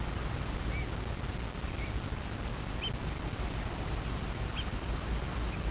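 A handful of short, faint bird calls, about one every second, over a steady even hiss.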